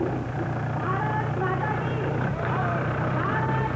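Jeep engine idling with a steady low hum, with people's voices talking over it.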